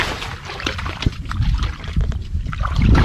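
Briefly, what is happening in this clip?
Muddy water being bailed with a plastic bucket.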